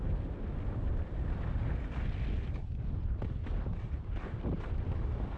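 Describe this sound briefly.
Wind buffeting the microphone of a skier's camera during a downhill run, a steady low rumble, with surges of hiss as the skis scrape over packed snow in turns.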